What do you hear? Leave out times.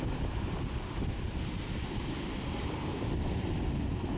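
Sea surf breaking and washing in, with wind gusting on the microphone in a steady low rumble.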